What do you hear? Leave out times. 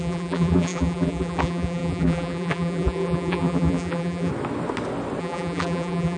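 A basketball bouncing on an outdoor concrete court as it is dribbled.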